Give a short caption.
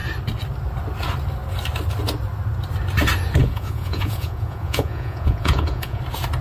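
Unboxing handling noises: scattered clicks and knocks from the hard plastic pistol case, with foam, paper leaflets and a leather holster being handled.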